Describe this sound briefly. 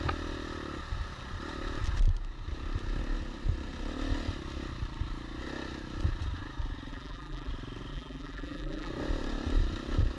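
Dirt bike engine running hard, its revs rising and falling continually, with frequent knocks and rattles from the bike over rough trail.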